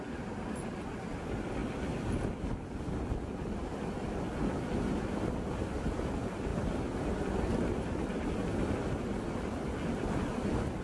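Steady wind rumble buffeting the microphone, mixed with the tyre noise of an e-bike rolling over rough, cracked asphalt.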